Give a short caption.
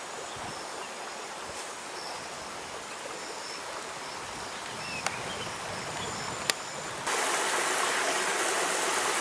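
Shallow stream running over rocks, a steady rush of water.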